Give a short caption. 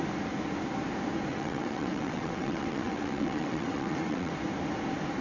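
Steady drone of jet engines and rushing air inside the cabin of a Boeing 767-300ER in flight.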